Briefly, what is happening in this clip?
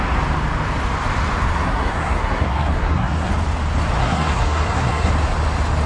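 Steady rush-hour road traffic: a continuous rumble and hiss of cars and buses passing on a busy multi-lane road.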